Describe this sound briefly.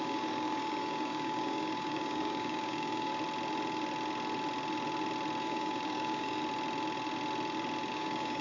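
Home-movie film projector running: a steady mechanical whir with a constant whine.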